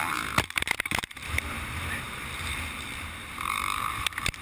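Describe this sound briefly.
Dirt bike engine heard from onboard the bike at racing pace, revving up and down with the throttle through the gears, with wind rush; the sound drops out sharply several times.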